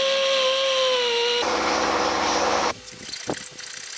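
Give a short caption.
Handheld rotary tool with a ball burr grinding mild steel.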